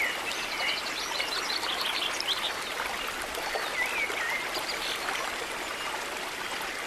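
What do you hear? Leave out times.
A shallow, fast river running over stones: a steady rush of water with many small bubbling gurgles scattered through it.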